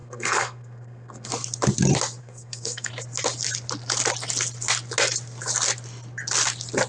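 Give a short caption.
A cardboard trading-card box being opened and its card packs torn open, in irregular bursts of crinkling and rustling of wrappers and cards with a few sharper tearing strokes, over a low steady hum.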